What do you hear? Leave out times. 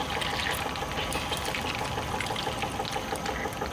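Industrial twin-shaft shredder running with a steady motor whine while its blades crush and tear a whole octopus, with a dense crackle of clicks and crunches throughout.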